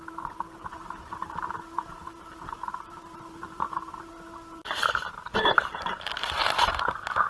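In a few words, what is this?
splash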